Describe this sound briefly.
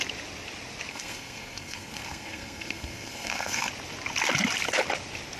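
Long-handled narrow spade digging into wet, muddy soil.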